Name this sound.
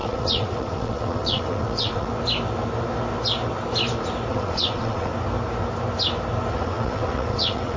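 animal call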